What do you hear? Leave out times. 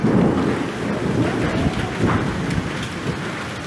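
Heavy rain mixed with hail pouring down onto a street, a dense steady hiss with low rumbling underneath.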